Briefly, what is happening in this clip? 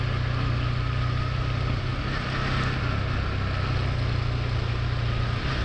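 Motorcycle engine running steadily while riding, its note rising and falling a little, over a dense low rumble of road and wind noise.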